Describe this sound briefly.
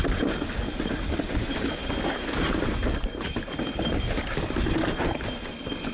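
Mountain bike riding fast down a rocky dirt trail: tyres crunching over rock and loose gravel, with the bike rattling and clattering over bumps. The noise runs without a break, with many sharp knocks.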